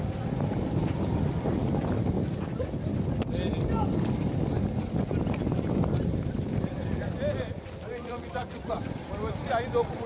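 Wind buffeting the microphone of a camera carried by a jogging runner, a continuous low rumble, with the voices of the running group shouting and talking over it, more clearly in the last few seconds.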